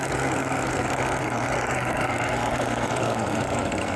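Small two-stroke nitro glow engine of a Kyosho FW06 RC touring car idling steadily with a high buzzing rasp, held off the ground while its carburettor idle is being set up.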